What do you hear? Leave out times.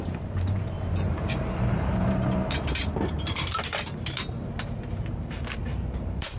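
Hammer blows on a steel drift set in the eye of a red-hot adze-axe head, each a sharp metallic strike, many with a high ringing after them.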